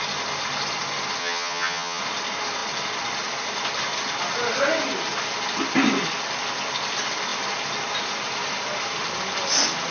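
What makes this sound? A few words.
cooking food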